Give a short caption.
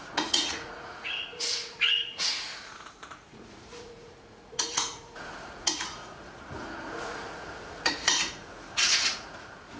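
Pet parakeet calling loudly and repeatedly: a long string of short, sharp, shrill chirps and squawks with brief pauses between them.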